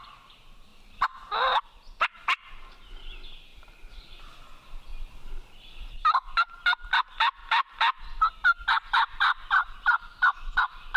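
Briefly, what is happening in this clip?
Wild turkeys calling in the woods: long runs of rapid, rattling notes in three spells, with a sharp call sliding downward between them.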